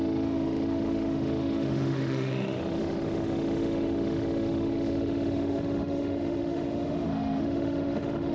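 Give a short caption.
Half-scale junior dragster's small engine running as the car rolls down the strip.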